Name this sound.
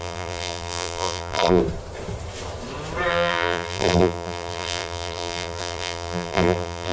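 rolling pin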